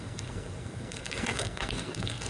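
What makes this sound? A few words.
paper handling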